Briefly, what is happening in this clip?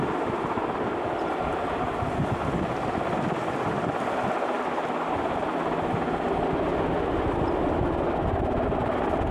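Sikorsky S-92 helicopter hovering low: a steady rush of rotor and turbine noise with a faint engine whine.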